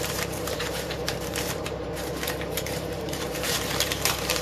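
Poly ribbon bow loops rustling and crinkling as they are pulled around and rearranged by hand: a string of light, irregular scratchy rustles over a faint steady hum.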